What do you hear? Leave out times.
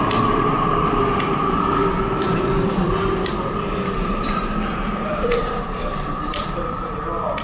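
An Elizabeth line Class 345 train pulling out of an underground platform.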